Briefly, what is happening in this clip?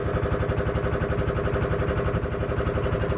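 Engine of a small wooden river boat running steadily under way, a loud, even, fast putter with no change in speed.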